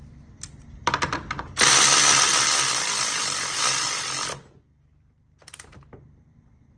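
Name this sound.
power tool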